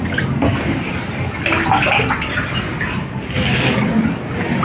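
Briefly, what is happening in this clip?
Wooden spatula stirring a thin ube (purple yam) mixture in a large metal wok: irregular wet sloshing and swishing.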